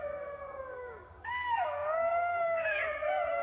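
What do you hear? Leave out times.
Golden jackals howling in chorus: several voices in overlapping, wavering wails that rise and fall.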